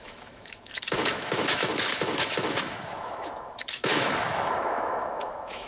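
A rapid run of gunshots, several a second for about two seconds, then a louder single shot about four seconds in with a long fading echo. This is gunfire on the TV show's soundtrack.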